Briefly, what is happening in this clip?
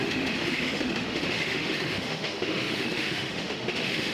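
JR Freight container train, led by an EF210 electric locomotive, passing close by: a steady rumble of steel wheels on rail with repeated clickety-clack as the container wagons' wheels cross the rail joints.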